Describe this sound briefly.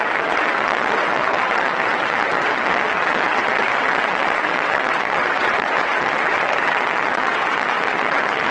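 Audience applauding, a steady, unbroken clapping.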